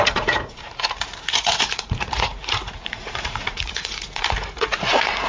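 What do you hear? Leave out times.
Handling noise from a lithium battery teardown.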